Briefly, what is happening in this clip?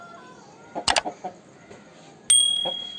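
Chickens clucking in quick runs of short notes.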